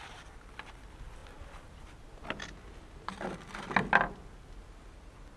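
Gloved hands pressing soil around succulents in a log planter: a few brief scuffs and soft knocks, the loudest pair about three and a half seconds in.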